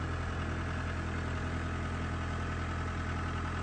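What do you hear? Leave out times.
Case 60XT skid-steer loader's diesel engine running at a steady throttle while the machine is driven.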